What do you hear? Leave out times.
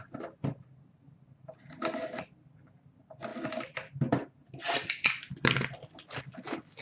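Shrink-wrap being slit and torn off a sealed box of hockey cards, with the cardboard box handled.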